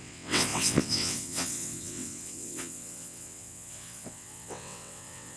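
A short burst of crunching and splashing on wet creek rocks about half a second in, followed by a few light knocks, over a steady high whine.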